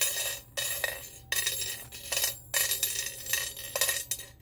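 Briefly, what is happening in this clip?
Metal sewing-machine bobbins rattling and clinking against a metal pot as they are shaken about and the leftover thread comes off them.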